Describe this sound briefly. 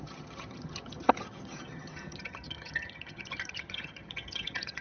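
Tempura-battered ostrich heart frying in hot oil in a cast-iron pan.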